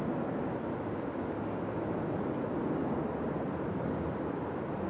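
Steady low rumble of distant jet aircraft engines at the airport, an even roar that neither rises nor falls.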